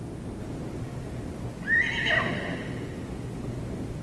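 A horse whinnies once, about two seconds in: a short call that jumps up in pitch and then falls away.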